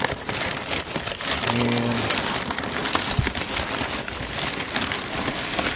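Crumpled brown kraft packing paper rustling and crinkling steadily as hands push it aside and lift out a padded plastic mailer, with a brief low hum about two seconds in.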